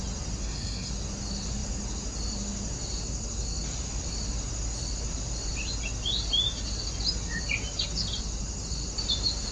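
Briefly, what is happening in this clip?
A steady high-pitched insect drone of summer woodland.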